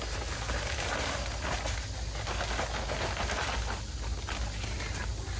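Play sand pouring from a plastic bag onto concrete stepping stones, a soft, even hiss with a few faint scuffs.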